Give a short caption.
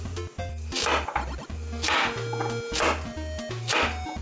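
Chef's knife slicing a raw carrot into rounds on a bamboo cutting board: about seven sharp cuts at uneven intervals, each ending in a knock of the blade on the board.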